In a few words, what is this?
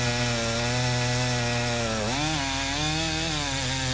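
chainsaw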